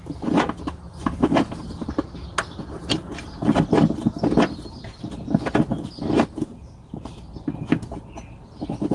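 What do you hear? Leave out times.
Irregular metal clinks and knocks as a rear upper control arm and its bolts are handled and fitted into a Honda Accord's rear suspension by hand.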